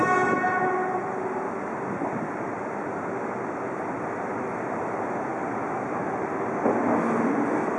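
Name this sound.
bullet train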